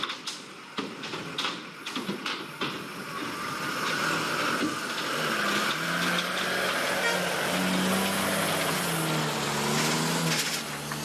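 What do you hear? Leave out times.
Semi truck engine running as it drives onto a floating pontoon.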